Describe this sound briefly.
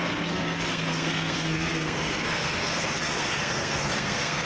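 Twin-engine turboprop airliner passing overhead.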